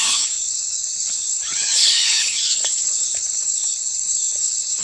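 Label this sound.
bat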